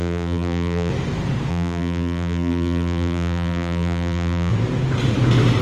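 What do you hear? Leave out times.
Engines of cars lapping a race circuit, heard from the trackside.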